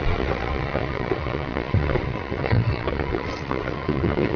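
Distant aerial firework shells bursting in quick succession, their booms running together into a low rumble, with heavier booms about two seconds in and again near three seconds.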